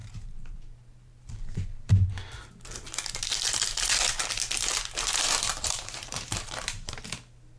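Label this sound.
card pack wrapper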